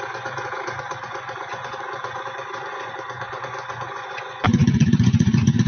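Small motorcycle engine running steadily at low speed. About four and a half seconds in, it suddenly gives way to a much louder, closer motorcycle engine with a fast, even pulse.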